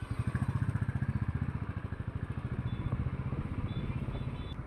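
A small vehicle engine running close by with a rapid, even chugging pulse, heard from on board as it drives along a street.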